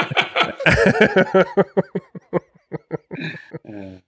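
Several men laughing together, the laughter thinning out into a few last chuckles.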